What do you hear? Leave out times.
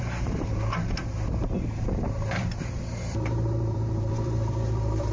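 JCB 3DX backhoe loader's diesel engine running steadily under hydraulic load as the backhoe digs and dumps soil, its note shifting slightly now and then. Occasional short knocks of the bucket and falling clods of earth.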